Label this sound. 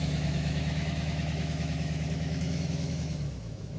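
engine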